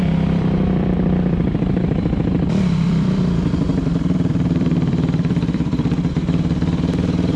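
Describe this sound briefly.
Yamaha YZ250 two-stroke single-cylinder dirt bike engine running under way, heard close up from the bike.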